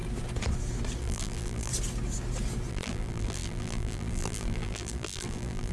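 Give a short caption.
Baseball trading cards flipped through one by one by hand.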